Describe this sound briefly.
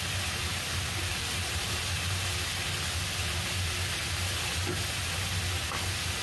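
Squash and eggplant sizzling steadily in a frying pan over a gas flame, an even hiss with a few faint ticks.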